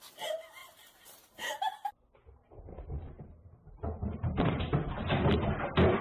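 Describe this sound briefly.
A run of loud, rapid thumps and clatter picked up by a security camera's muffled microphone.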